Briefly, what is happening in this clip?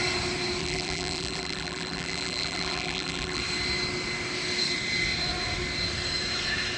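RAH-66 Comanche helicopter running on the runway, its main rotor and twin turboshaft engines making a steady whine over the rotor chop as it lifts into a low hover.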